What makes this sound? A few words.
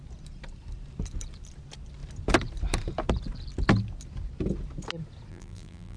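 handling noise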